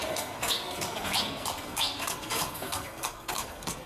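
Hooves of a horse pulling a carriage clip-clopping on the hard path as it passes close, about four to five hoof strikes a second. Three short rising squeaks come in the first two seconds.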